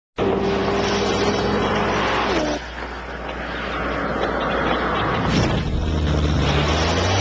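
Koenigsegg CCR supercar's supercharged V8 running hard at speed. Its note drops sharply about two and a half seconds in, as a car going by would, then builds and rises again toward the end as it accelerates.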